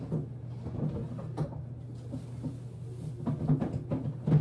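Apples being fetched and handled: a string of short knocks and bumps, the loudest near the end, over a steady low hum.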